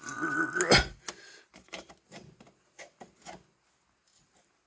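Blue-handled pliers clicking and scraping against the steel parts at an ATV's front spindle, with one loud sharp click about a second in. Several lighter clicks follow over the next few seconds.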